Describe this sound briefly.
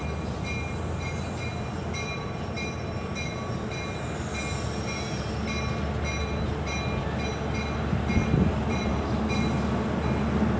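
A Baldwin-Lima-Hamilton RS4TC diesel locomotive rumbling as it rolls slowly along the track.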